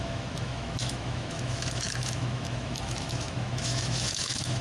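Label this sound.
ice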